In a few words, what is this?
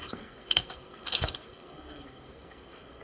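aluminium foil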